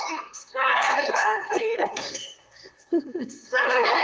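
Young children's voices calling out and crying out excitedly in several short bursts, with no clear words.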